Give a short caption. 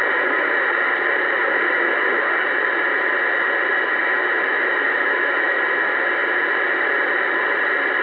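Uniden Bearcat 980SSB CB radio on AM channel 28 hissing with steady, unbroken static through its speaker, the squelch open and no one transmitting.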